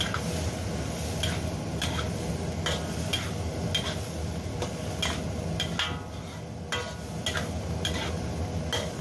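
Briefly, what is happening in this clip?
Metal spatula scraping and clinking against a wok while stir-frying minced meat with chopped tomatoes and onions, in quick irregular strokes, with the food sizzling. A steady low rumble runs underneath.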